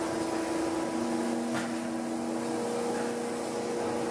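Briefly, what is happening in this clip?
A 1999 Engel ES7000-750 hydraulic plastic injection molding machine running, with a steady loud hum and whine over factory noise.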